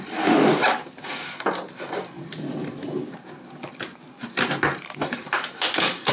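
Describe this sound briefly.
Serrated knife slitting packing tape and cardboard on a box: a run of irregular scraping rasps and sharp clicks.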